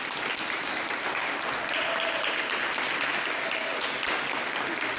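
Audience applauding, breaking out all at once as the choir's final chord dies away and then holding steady.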